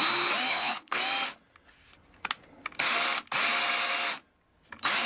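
DeWalt 18-volt cordless right-angle drill run in five short trigger pulls. Each time the motor whines up to speed and then stops. The drill is working.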